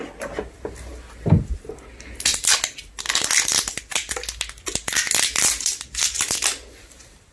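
Plastic wrapping being torn open and crinkled by hand, a run of crackling that lasts about four seconds, after a soft thump about a second in.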